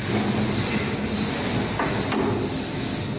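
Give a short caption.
Semi-automatic paper cutting machine making a motor-driven cutting stroke.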